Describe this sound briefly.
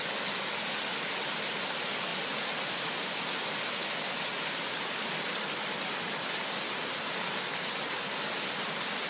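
Creek water pouring over small rock-ledge cascades: a steady rushing and splashing.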